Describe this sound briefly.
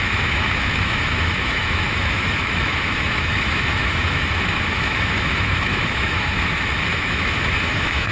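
Steady rush of airflow buffeting the microphone during parachute canopy flight.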